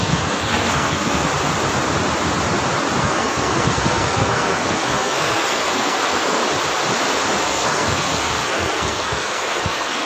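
Ocean surf breaking and washing on a sandy beach, a steady roar of waves, with wind buffeting the microphone.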